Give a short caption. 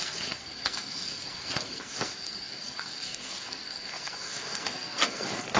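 Large fresh banana leaves rustling and crackling as they are handled and laid on the ground.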